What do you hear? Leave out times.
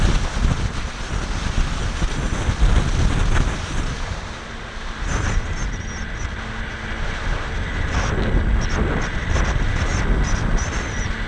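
Wind rushing and buffeting over the onboard camera's microphone on a ParkZone T-28 Trojan electric foam RC plane in flight, rising and falling with the gusts. Underneath runs the steady hum of the plane's electric motor and propeller.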